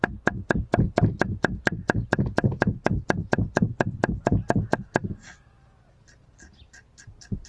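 Chef's knife dicing a yellow bell pepper on a wooden cutting board: a fast, even run of chops, about five a second, for about five seconds, then a short pause and a second run of chops.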